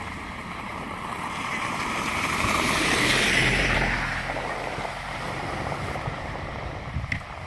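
A car passing on a slushy street: tyre hiss through the slush and a low engine hum swell to a peak about halfway through, then fade, over wind on the microphone. A short sharp knock comes near the end.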